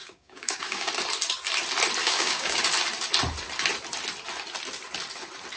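Fast, crisp crackling of potato chips being crunched and foil chip bags crinkling in the hands, with a low thump about three seconds in.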